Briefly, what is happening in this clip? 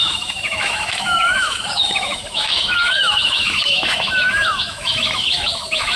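Several birds calling and chirping.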